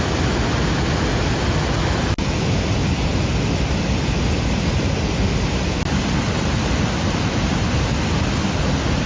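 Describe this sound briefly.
Steady rush of a low river waterfall and its white-water rapids.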